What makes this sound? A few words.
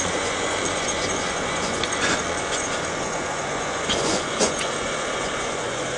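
motorcycle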